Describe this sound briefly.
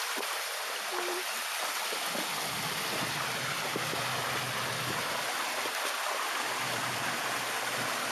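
Small waterfall and rocky creek: a steady rush of falling and running water.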